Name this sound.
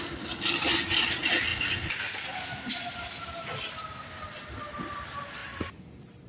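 shopping cart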